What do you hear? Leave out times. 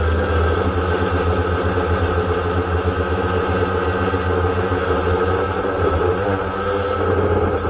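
DJI Phantom quadcopter's motors and propellers running in flight, heard from the camera on the drone: a steady hum whose pitch shifts now and then as it manoeuvres, over a low wind rumble.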